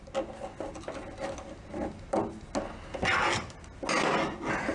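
Screwdriver tips clicking and scraping against the stainless steel panel and the plastic rocker switch while prying at its retaining tabs: scattered clicks, a sharp one about two seconds in, and two short scrapes near the end.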